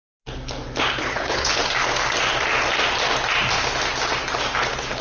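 Congregation applauding: many hands clapping in a dense patter that starts about half a second in and fades toward the end. The audio drops out briefly just before it.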